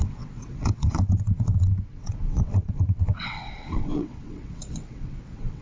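Typing on a computer keyboard: a quick run of keystrokes lasting about two and a half seconds, then a couple of single clicks near the end.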